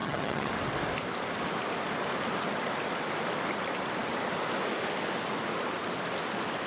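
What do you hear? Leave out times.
Steady rush of river water flowing fast over rapids.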